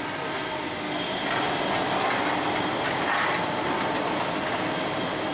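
Hydraulic demolition excavator working its grab in rubble and steel framing: a steady machine din with squealing, scraping metal and several crunching impacts of breaking debris.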